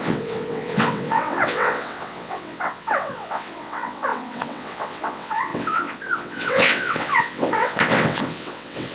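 A litter of very young Weimaraner puppies squeaking and whimpering: many short, high calls that slide up and down, overlapping one another.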